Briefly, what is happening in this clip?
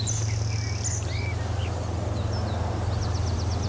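Songbirds singing, with rapid high trills typical of a wren, over a steady low hum.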